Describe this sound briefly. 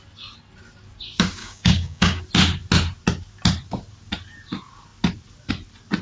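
Hands patting and slapping bread dough flat on a floured wooden board.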